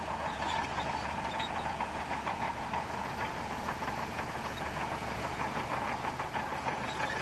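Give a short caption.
Shantui DH17C2 crawler bulldozer's diesel engine running steadily under load as the dozer pushes sand, with scattered clanks from its steel tracks.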